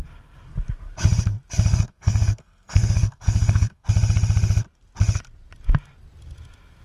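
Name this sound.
airsoft gun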